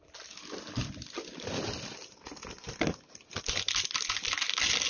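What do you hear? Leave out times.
Crinkling and rustling of a cereal box and its plastic inner bag.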